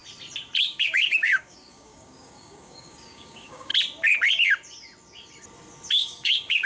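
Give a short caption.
Red-whiskered bulbul singing.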